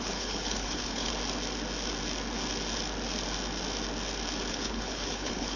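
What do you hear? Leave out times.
Gas-shielded, wire-fed (MIG/MAG) welding arc burning steadily on a vertical plate joint as a dense, even hiss.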